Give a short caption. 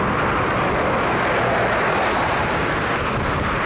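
Steady rush of fast motorway traffic, with Scania semi-trucks and cars passing close by: tyre and engine noise.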